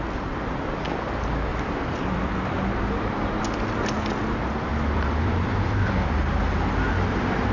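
City street traffic noise. A low engine rumble swells about five seconds in and eases off again near the end, as a motor vehicle passes.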